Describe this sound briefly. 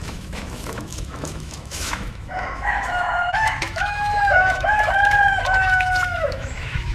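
Roosters crowing, about three drawn-out crows each ending in a long falling note, with a short call in between.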